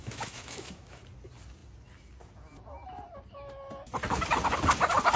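Hens clucking while being caught, with a short call about two and a half seconds in and then a loud squawking commotion from about three and a half seconds in.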